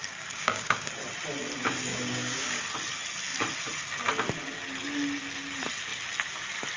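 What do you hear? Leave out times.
Chopped tomatoes and broad beans sizzling in hot oil in a nonstick pan, a steady frying hiss, with scattered light taps and scrapes of a spatula against the pan as they are stirred.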